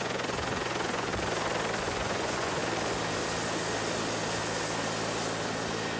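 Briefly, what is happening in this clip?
Agusta-Bell AB 412 helicopter running with its rotors turning: a steady low rotor drone under a high, continuous turbine whine from its twin turboshaft engines.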